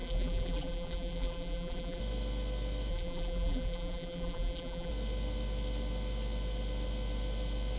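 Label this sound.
electrical hum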